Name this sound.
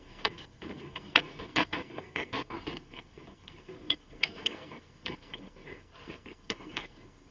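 lathe jig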